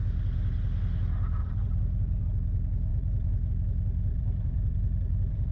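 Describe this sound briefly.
Pickup truck engine running low and steady as the truck crawls up a rutted dirt track.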